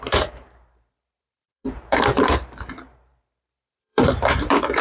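Stiff clear plastic blister packaging crackling and clicking as it is handled and pried open, in three bursts: briefly at the start, around two seconds in, and again from about four seconds in.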